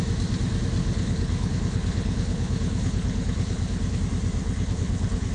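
A quad (ATV) engine idling steadily, a low, even running note with a regular pulse and no revving.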